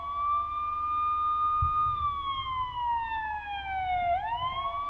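Siren wailing: one high tone holds steady, falls slowly over about two seconds, then swoops quickly back up near the end.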